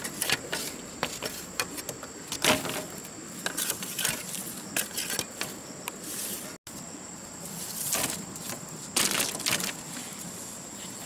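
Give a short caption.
Curved machete cutting and trimming bamboo strips.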